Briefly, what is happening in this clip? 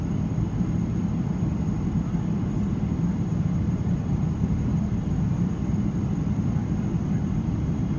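Cabin noise inside a Boeing 777-300ER in flight: the steady low rumble of its GE90-115B engines and airflow, with a faint steady high whine.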